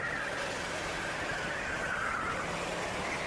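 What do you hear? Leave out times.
Sodi RT8 rental kart running at racing speed, its engine noise mixed with steady wind rush, with short tyre squeals several times through the corners.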